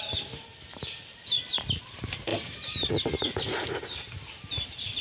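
Birds chirping over and over in short high notes, with scattered sharp knocks and a stretch of rustling, as cattle shift and feed on hay in a wooden pen.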